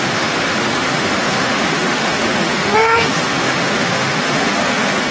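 A single short, slightly rising, mewing animal call about two-thirds of the way through, over steady outdoor background hiss. Faint, very short high peeps sound now and then.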